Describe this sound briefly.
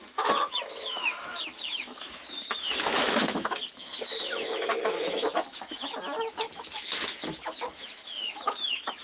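A flock of chickens clucking and chirping while pecking at feed, a dense chatter of many short calls that fall in pitch.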